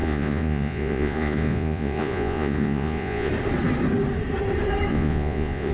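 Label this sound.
freight train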